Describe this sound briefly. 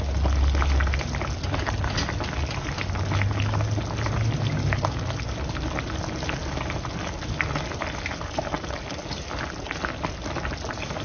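Chicken ginger soup (tinola) simmering in a pan, with steady soft bubbling and crackling.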